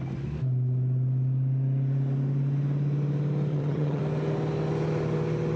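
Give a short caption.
Car engine running at a steady cruise, heard from inside a convertible as it drives slowly down a street.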